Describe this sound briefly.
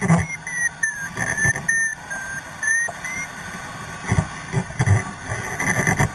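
Hang-glider variometer beeping, its pitch drifting up and down as it signals climb in a thermal.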